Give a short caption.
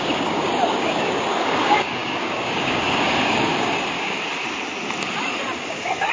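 Sea surf washing in over shallow water around people's legs, a steady loud rush of breaking waves and swash.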